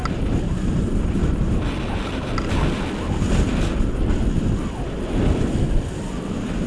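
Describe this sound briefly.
Wind rushing over the camera microphone in flight under a tandem paraglider: a low, gusty buffeting that swells and eases.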